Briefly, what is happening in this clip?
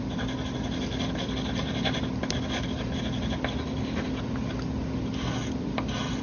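Wooden graphite pencil sketching on a sheet of paper: faint, irregular scratching strokes with brief pauses, over a steady low hum.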